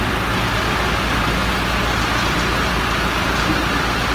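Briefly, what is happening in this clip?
A heavy vehicle engine running steadily.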